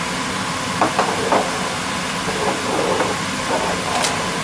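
Pan of mussels simmering on the stove: a steady hiss over a low hum, with three sharp clicks about a second in.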